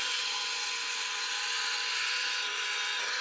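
Electric drill running steadily, its bit boring into a square butternut wood blank: a constant motor hum with the hiss of the wood being cut.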